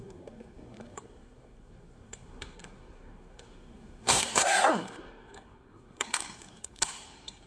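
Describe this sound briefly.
Cordless drill-driver with a hex bit running in a few short runs as socket-head screws are backed out, its motor whine bending up and down in pitch each time it spins up and stops. Between the runs, sharp clicks and clinks of the loose steel screws and the tool against the metal plate.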